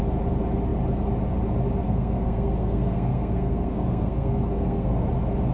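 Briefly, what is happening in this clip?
Crane engine running steadily at one constant speed, a low rumble with a fixed hum that does not rise or fall.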